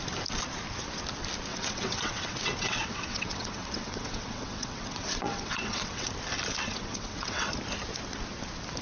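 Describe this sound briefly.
Steel knife and fork cutting into a thick steak.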